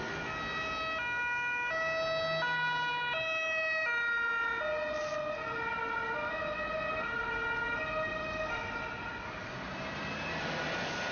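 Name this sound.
police siren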